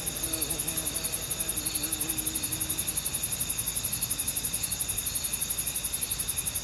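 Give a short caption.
Steady, high-pitched chorus of insects in a field.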